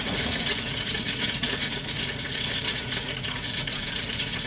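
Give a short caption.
Sliced onions frying in hot oil in a large aluminium pot: a steady sizzle, with scattered knocks and scrapes from a wooden spatula stirring them.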